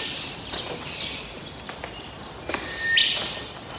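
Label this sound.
bird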